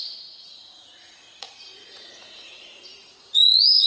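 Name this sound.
magpie-robin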